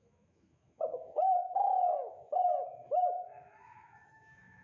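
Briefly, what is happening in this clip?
Spotted dove (tekukur) cooing.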